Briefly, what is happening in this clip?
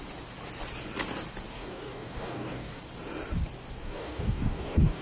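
Crickets trilling steadily at night, a continuous high-pitched chirring. Soft close rustles and bumps come through underneath.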